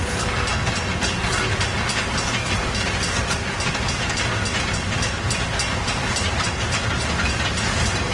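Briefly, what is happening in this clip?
Freight train cars (covered hoppers and boxcars) rolling steadily past: the loud, continuous running noise of steel wheels on the rails.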